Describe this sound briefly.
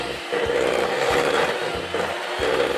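Electric hand mixer running steadily at speed, its beaters churning a thick buttercream of butter, cream cheese and powdered sugar in a stainless steel bowl.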